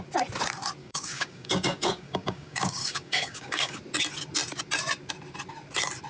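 Metal spoon scraping and knocking against a mixing bowl while scooping out creamed butter: a string of irregular short scrapes and clicks.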